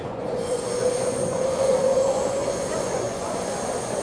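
Taipei Metro C381 train running, heard from inside the car. Its wheels squeal with several high, steady tones that start just under a second in, over a lower whine rising slightly in pitch.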